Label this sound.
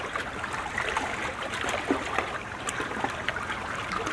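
aquarium water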